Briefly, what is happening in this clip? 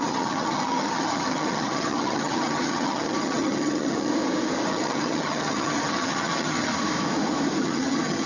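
Porto Metro light-rail vehicle running along the track at speed, heard from the front cab: a steady rolling rumble of wheels on rail with a steady hum over it.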